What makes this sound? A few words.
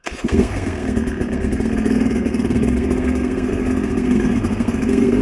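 dirt bike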